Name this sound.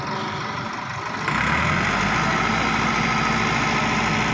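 tractor engine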